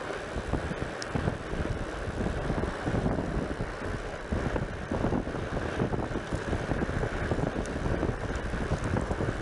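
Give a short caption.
Fat bike rolling over a packed-snow trail, heard from a camera mounted on the bike: a steady rush of the wide knobby tyre on snow with wind buffeting the microphone.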